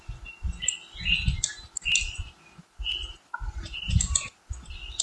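Computer mouse clicks at an irregular pace, with soft low bumps of the mouse and hand on the desk.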